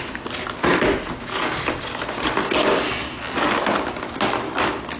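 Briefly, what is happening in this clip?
Hands prying and working at the tight tuck flap of a cardboard trading-card collection box: irregular scraping, crinkling and sharp clicks of cardboard.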